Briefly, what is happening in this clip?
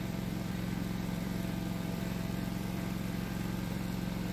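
Air-cooled single-engine Toro mower running steadily while driving, with a low, even hum.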